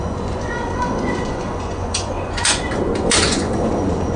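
Three short, sharp clicks a little over two seconds in, about half a second apart, over a quiet low steady hum.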